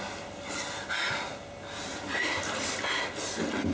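A person breathing hard, with four short, sharp breaths about a second apart.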